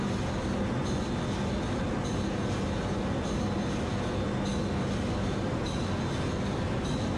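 Loud, steady engine-room din of a container ship's 62,000-horsepower low-speed main diesel engine running at sea, with a steady hum and a faint pulse repeating about once a second.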